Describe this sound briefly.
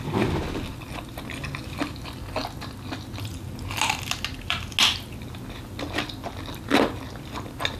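Close-up eating sounds: a person chewing and biting into grilled sausage, with scattered short wet clicks and crunches.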